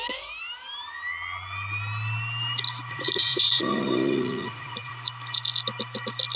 Sound effects > Other mechanisms, engines, machines
1TB Seagate HDD Startup Sound
The sound of my 1 TB of Seagate HDD Starting up. Recorded from my phone TECNO SPARK 20C.